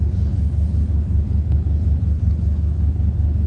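Steady low background rumble at an even level, with no other clear sound.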